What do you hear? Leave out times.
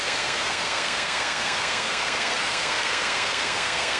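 Heavy downpour: a steady, even hiss of rain falling on woodland, slowly growing louder.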